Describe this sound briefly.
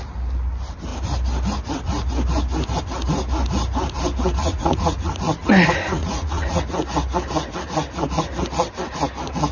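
Hand saw cutting through wood in steady back-and-forth strokes.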